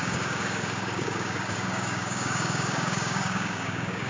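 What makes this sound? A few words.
bus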